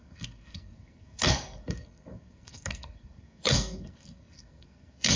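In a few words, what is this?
slime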